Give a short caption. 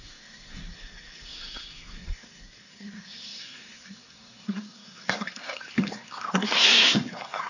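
Swimming-pool water trickling faintly.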